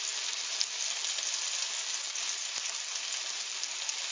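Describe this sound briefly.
Chuck roast searing in hot oil in a Dutch oven.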